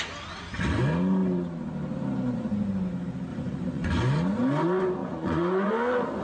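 Car engine revved three times while standing, each rev climbing quickly and sinking back to idle; the second and third come close together.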